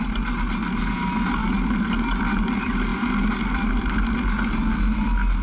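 Engine of a small off-road vehicle running steadily at an even cruising speed, with wind noise on the microphone.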